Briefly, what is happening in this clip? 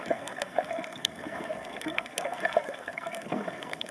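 Water sloshing and gurgling around a snorkeler's camera as it swims along the reef, steady throughout with many small clicks scattered through it.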